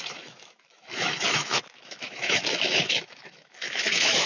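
Plastic mailing pouch crinkling and rustling as it is pulled open by hand, in about four separate surges.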